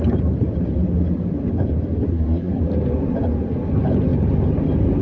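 Car driving on a rough road, heard from inside: a steady low road and engine rumble with a few faint knocks from bumps.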